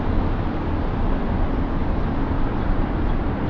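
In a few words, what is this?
crow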